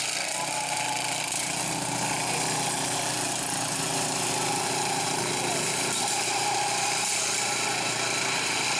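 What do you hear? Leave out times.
Racing lawn mowers' small engines running hard as they lap a dirt track, their pitch wavering up and down with the throttle.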